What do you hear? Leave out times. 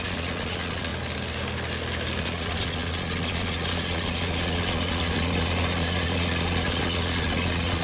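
Tractor's diesel engine running steadily under load while driving a chain trencher through soil.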